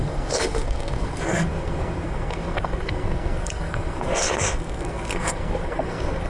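Close-miked eating: bites into a soft crepe towel roll with cream filling, and moist chewing, with a few louder mouth sounds about half a second, a second and a half and four and a half seconds in.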